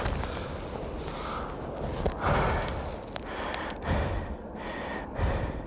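A man breathing hard and gasping close to a body-worn microphone, in a series of loud breaths, after jumping a snowmobile off a cliff.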